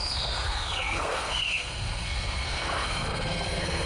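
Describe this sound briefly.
A hippopotamus surfacing and swimming in a river, with low grunting calls and moving water.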